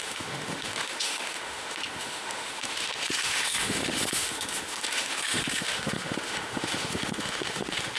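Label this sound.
bicycle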